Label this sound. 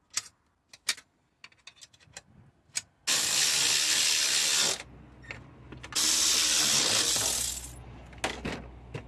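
power tool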